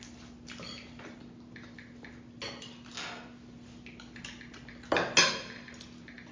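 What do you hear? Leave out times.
Spoons and forks clinking and scraping against plates as people eat. The clinks come scattered.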